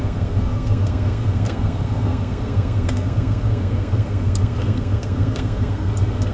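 Scattered clicks of a computer mouse and keyboard, a few seconds apart at first and coming in a quicker run near the end, over a steady low electrical hum.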